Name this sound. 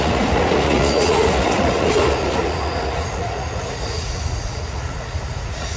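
train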